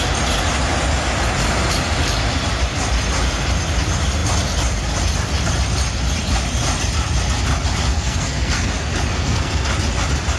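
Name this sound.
freight train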